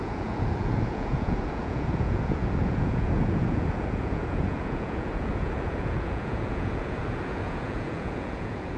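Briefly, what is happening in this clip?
Ocean surf rushing steadily on the beach, with wind buffeting the microphone in gusts that swell several times.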